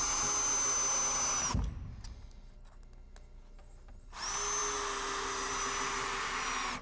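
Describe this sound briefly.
Cordless drill driving screws through the metal flashing of stone veneer panels into the wall studs.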